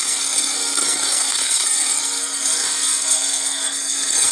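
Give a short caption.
Angle grinder with a diamond disc running and cutting through ceramic wall tile: the motor starts suddenly.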